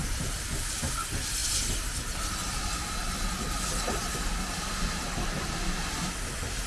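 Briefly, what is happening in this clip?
Steam locomotive standing at a platform, steam hissing steadily.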